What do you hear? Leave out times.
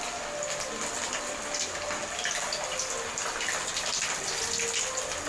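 Masala-coated fish pieces deep-frying in a kadai of hot oil: a steady sizzle full of small, quick crackles and pops.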